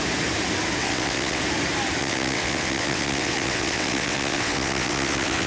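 Steady rushing of water pouring over a low concrete overflow weir, an even unbroken noise of falling and churning water, with faint voices of bathers in it.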